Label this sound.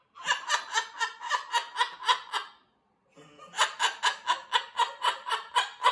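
macaw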